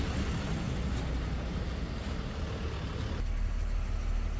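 A 14-wheel truck's engine running steadily in slow traffic, with road noise. About three and a half seconds in the sound changes abruptly to a steadier low engine hum with less hiss.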